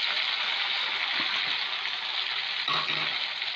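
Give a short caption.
Chicken pieces sizzling steadily in hot oil in a pan as chopped tomato is added and stirred in with a wooden spatula.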